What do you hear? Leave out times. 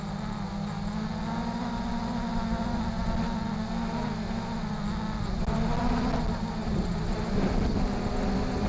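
Brushless motors and propellers of a Force 1 F100 Ghost (MJX Bugs 3) quadcopter.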